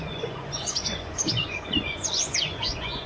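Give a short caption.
Many small birds chirping and trilling, call after call, over the steady babble of a river's flowing water.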